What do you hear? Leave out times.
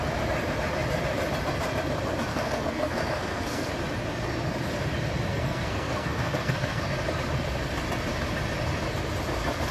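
Freight cars of a passing train rolling by close at hand: a steady rumble of steel wheels on the rails that runs on without a break.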